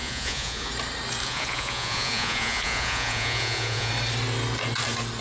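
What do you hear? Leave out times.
A 1/18-scale Traxxas LaTrax Rally electric RC car lapping a paved track: its brushed electric motor whines, rising and falling as it speeds up and slows, over tyre noise and a steady low hum.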